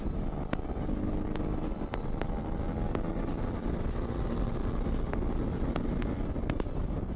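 Motorcycle engine running at road speed, with wind noise on the helmet-mounted microphone and scattered sharp cracks.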